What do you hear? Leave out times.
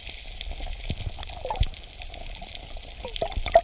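Underwater sound through a camera housing while diving.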